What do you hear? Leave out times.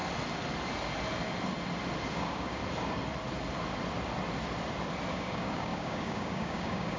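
JR Kyushu YC1 series hybrid railcar running at the platform.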